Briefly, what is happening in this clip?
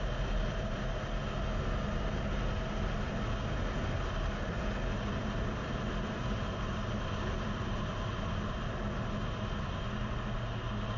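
Yamaha MT-09's inline-three engine running hard at speed on a track lap, its note shifting in pitch a few times as revs change, under heavy wind noise buffeting the microphone.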